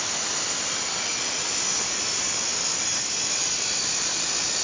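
Porter-Cable circular saw with a diamond blade cutting into a concrete slab, running steadily through the cut. The cut is wet, with water sprayed onto the blade from a garden hose.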